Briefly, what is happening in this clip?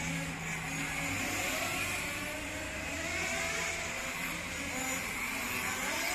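Several nitro-powered RC touring cars, a Kyosho FW-05T among them, running laps: their small glow engines rev up and fall back over and over as they accelerate and brake, the overlapping pitches rising and falling.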